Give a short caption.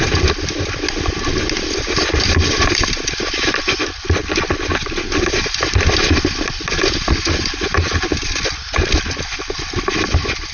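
Downhill mountain bike rattling over a rough dirt trail at speed.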